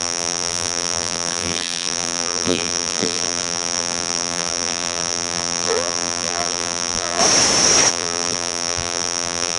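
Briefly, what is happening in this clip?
Steady high-pitched insect drone.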